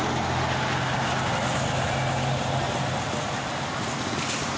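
Road traffic: a passing motor vehicle's engine gives a low steady hum over a continuous rushing noise, easing in the second half.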